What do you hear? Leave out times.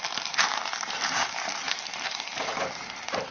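A wooden spatula stirring and fluffing cooked rice in an enamelled cast-iron pot: a crackly rustle with scrapes against the pot.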